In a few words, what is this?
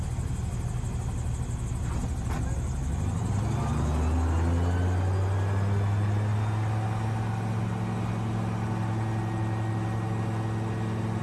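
aircraft engine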